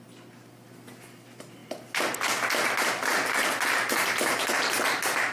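Audience applauding: a crowd's hand claps break out about two seconds in and keep going as a dense, loud patter.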